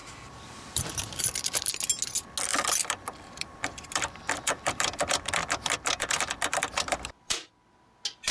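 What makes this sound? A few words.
circuit breaker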